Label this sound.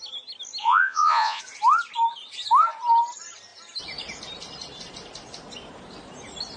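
myna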